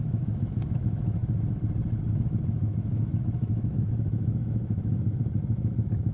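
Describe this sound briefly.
Small motorcycle engine running steadily under way, at an even speed with no revving.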